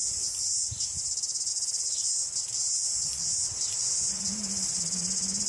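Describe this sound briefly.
Outdoor insect chorus, most likely crickets, chirring steadily at a high pitch with a fast pulsing texture.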